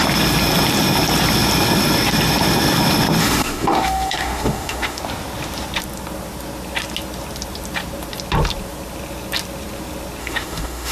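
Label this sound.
food pouring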